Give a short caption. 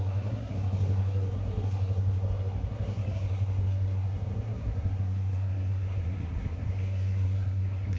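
Freight train of tank cars rolling over a railway bridge overhead.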